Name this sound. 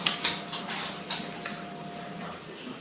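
dog claws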